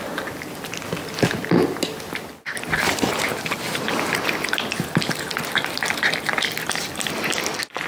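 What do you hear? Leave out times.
Parson Russell terrier puppy eating from a plate: a steady run of small chewing clicks.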